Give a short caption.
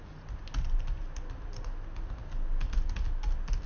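Computer keyboard typing: runs of quick keystrokes broken by short pauses.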